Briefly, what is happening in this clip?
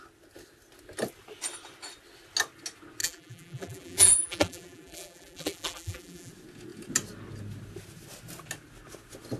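Irregular metallic clinks and clicks of bolts, hardware and tools being handled against a steel brake backing plate on a rear axle.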